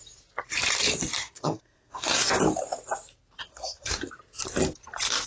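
A person eating baby food puree close to the microphone: irregular mouth and chewing noises in short bursts.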